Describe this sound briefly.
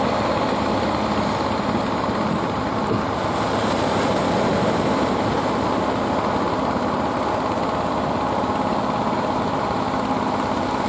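Fishing-boat engines running with a steady hum over the wash of surf on rocks.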